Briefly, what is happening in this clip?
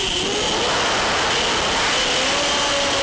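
Racing quadcopter's four Cobra CM2204 2300KV brushless motors spinning DAL 5045 bullnose propellers on a 4S battery: a loud buzzing whine that keeps rising and falling in pitch with the throttle.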